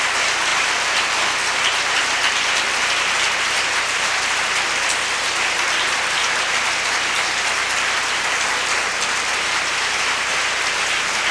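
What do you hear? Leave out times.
Audience applauding.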